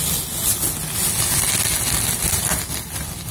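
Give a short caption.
A spatula stirring and scraping cooked chickpeas around a non-stick pan.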